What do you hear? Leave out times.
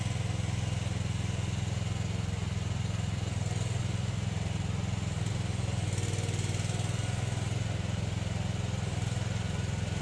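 Machinery engines running steadily with a low, even drone.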